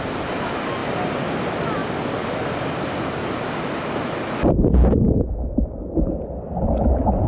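Ocean surf breaking in a steady rush. About four and a half seconds in it changes abruptly to a louder, muffled rush of churning water and wind buffeting the microphone of a surfboard-mounted camera riding a wave.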